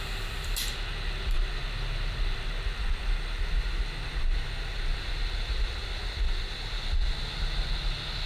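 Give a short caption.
Gravity-feed automotive spray gun hissing steadily as compressed air atomizes clear coat onto a car bumper.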